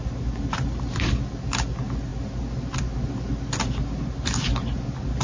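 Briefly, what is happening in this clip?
Serama bantam roosters pecking at and tearing napa cabbage leaves.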